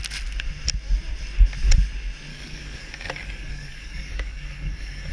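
Wind buffeting a helmet-mounted action camera's microphone during a fast tow over snow: a heavy low rumble that gusts louder about two seconds in, over a hiss of snow, with a few sharp ticks.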